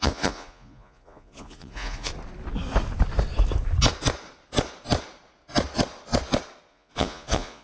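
CZ Shadow 2 pistol fired in quick pairs of shots. There is one pair right at the start, then a low rumble for about three seconds, then five more pairs in fast succession, each pair a fraction of a second apart, which fits two hits per target.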